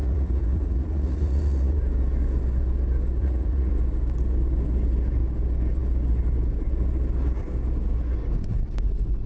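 Steady low rumble of a moving taxi heard from inside the cabin: engine and tyre noise on the road.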